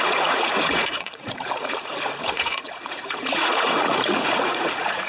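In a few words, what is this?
kayak paddle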